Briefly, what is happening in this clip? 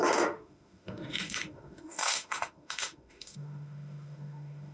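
Plastic-bagged mooncakes dropped onto a pile, their wrappers crinkling.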